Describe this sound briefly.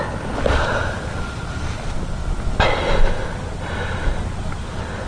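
A man breathing hard and gasping, winded from the exertion of bowing a bow drill to make an ember.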